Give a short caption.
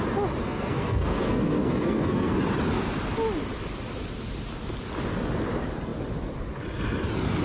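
Caribbean surf breaking and washing up over the sand.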